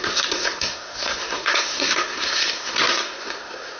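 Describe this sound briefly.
Irregular clicks, knocks and paper rustles of kitchen items being handled and set down, with a faint steady hum underneath.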